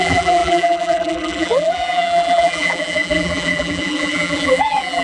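Great Western Railway Class 387 electric multiple unit coming into the platform, its traction motors whining in a slowly falling pitch as it slows. Short wheel squeals rise and fall about one and a half seconds in and again near the end.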